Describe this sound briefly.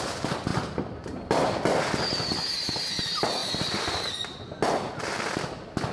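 Fireworks going off: a dense, nearly unbroken run of bangs and crackles with only brief lulls.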